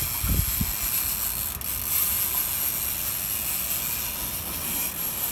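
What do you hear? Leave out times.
Steady outdoor rushing noise of wind and river water on an open boat.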